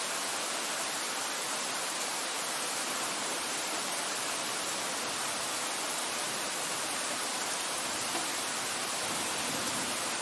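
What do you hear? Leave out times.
Torrential rain pouring down steadily, a dense even hiss.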